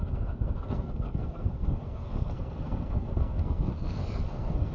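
Wind buffeting the microphone over the running of a small fishing boat and the rush of water along its hull, with a brighter hiss of water about four seconds in.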